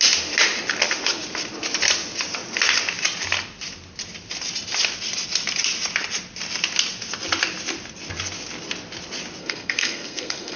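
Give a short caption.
A sheet of white paper being folded and creased by hand: irregular rustling and crinkling, with short sharper crackles as the folds are pressed down.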